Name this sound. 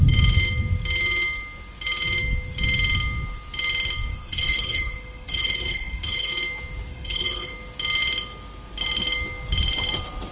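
level crossing bell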